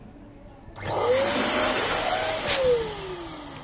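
Electric twin-nozzle balloon pump switched on about a second in, its motor running and blowing air as it inflates two balloons at once, the whine rising as it spins up. A click past the middle, after which the motor whine falls steadily in pitch and fades as it winds down.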